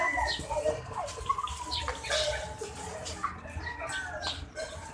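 A rooster crowing, with chicken clucks and a few short clicks. A long, gently falling call comes a second or two in.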